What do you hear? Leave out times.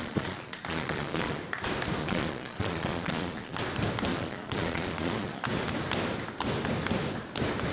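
A crowd clapping and slapping the ring apron: a dense, irregular run of sharp slaps and thuds, with voices underneath.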